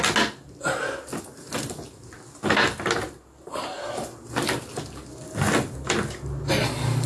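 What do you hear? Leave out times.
Irregular knocks and thumps, some sharp and some dull, from large water-filled plastic bottles swinging on a wooden pole and a wooden stool taking a person's weight during weighted squats.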